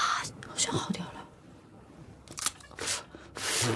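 A woman's short, noisy breaths and gasps, about five in four seconds, the last one the longest.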